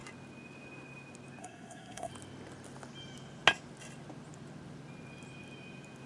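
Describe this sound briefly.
Steel ladle clinking against a cast-iron melting pot and a metal muffin tin as molten lead is ladled into the tin's cups to cast ingots.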